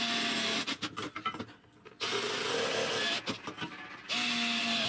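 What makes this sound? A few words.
drill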